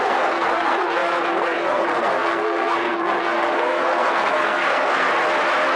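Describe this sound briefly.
CB radio receiving skip on channel 28: several garbled voices talking over one another through static.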